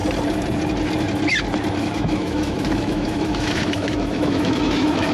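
Suzuki outboard motor running steadily, driving an inflatable dinghy. A brief high falling squeak about a second in.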